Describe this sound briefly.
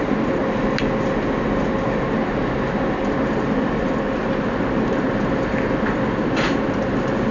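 Steady engine drone with a constant hum, as heard inside the cabin of a moving vessel.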